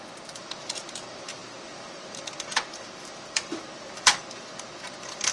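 Scattered light clicks and taps as cables and plastic parts are pressed back into place inside an HP ProLiant DL380 G5 server chassis. The sharpest click comes about four seconds in, over steady background noise.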